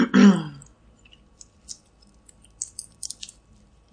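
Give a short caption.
Close-up eating sounds: scattered small clicks and crackles as cooked snow crab shell is picked apart by hand, with quiet chewing.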